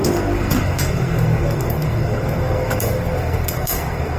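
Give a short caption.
Popcorn popping under the glass lid of an electric pot: scattered sharp pops with irregular gaps, a few quick runs of pops, over a low steady hum. The pot is already full of popped corn, so these are the last kernels popping as the batch finishes.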